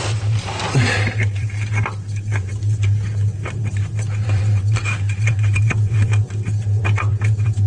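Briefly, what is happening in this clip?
Small scratching and ticking as a spin-on oil filter is turned by hand onto its threaded mount, with a few sharper clicks, over a steady low hum.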